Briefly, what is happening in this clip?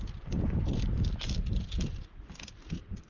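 Metal climbing gear clinking and jangling in quick, irregular clicks: nuts and carabiners on a rack being handled while a nut is placed for extra protection.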